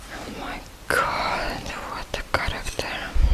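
A woman whispering softly, with a few sharp clicks in the second half and a low thump near the end.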